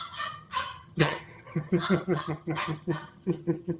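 Pet dog barking in a quick run of short barks, about four a second, starting about a second in.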